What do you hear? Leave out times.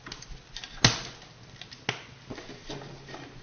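Wood fire crackling in an open wood stove, with irregular sharp pops and snaps, a few much louder than the rest. Softer knocking and rustling of split logs being shifted by hand.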